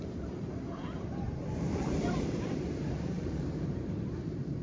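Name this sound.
roller coaster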